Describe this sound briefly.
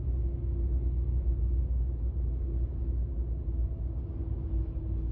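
Road and engine noise heard from inside a moving vehicle on a highway: a steady low rumble with an engine hum that slowly falls in pitch.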